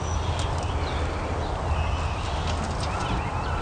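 A dog's claws clicking and scrabbling against a tractor as it jumps up at it, with a few faint high chirps from nestling birds hidden in the tractor, over a steady low background rumble.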